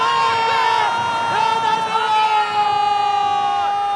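A TV football commentator's goal call: one long held shout that slowly falls in pitch, greeting a goal as it is scored.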